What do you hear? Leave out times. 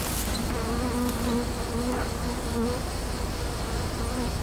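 Honeybees buzzing at the hives.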